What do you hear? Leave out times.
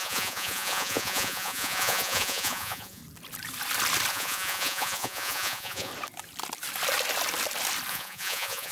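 Dusty, crumbly chunks being broken up by hand in a plastic tub of water: splashing, trickling and sloshing in bouts as the pieces crumble and sink.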